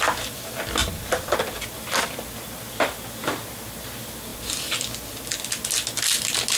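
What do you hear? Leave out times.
Foil trading-card pack wrappers crinkling and tearing as they are opened by hand.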